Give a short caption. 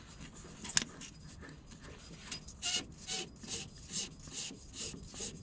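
Steel fittings and wrenches clicking and scraping as hose fittings are threaded into a new winch hydraulic pump and tightened with a pipe wrench and a combination wrench.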